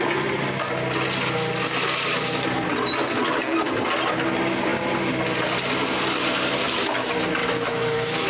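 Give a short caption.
Small excavator's diesel engine running steadily, its tone shifting with the hydraulic load. The bucket scrapes and spreads crushed stone, with gravel crunching and scattered clicks of stones.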